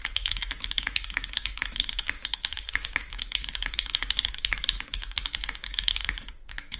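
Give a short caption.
Fast, continuous typing on a Dalco 959 Mini custom mechanical keyboard with lubed and filmed Gateron Minks switches, GMK keycaps and an o-ring-mounted aluminium plate with no foam. The keystrokes run together in a dense stream of clacks with only a few short pauses.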